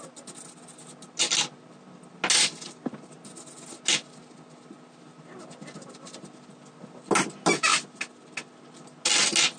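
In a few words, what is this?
scrubbing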